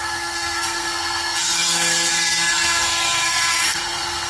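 Granberg G1012XT 12-volt chainsaw grinder motor running with a steady whine. About one and a half seconds in, its grinding stone is pressed to a milling-chain cutter tooth and grinds for about two and a half seconds, a louder rasping hiss. Then the motor runs free again.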